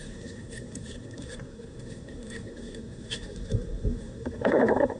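White slime being squeezed and pulled apart by hand: faint sticky crackling and clicks, then a louder burst of crackling clicks near the end as it tears.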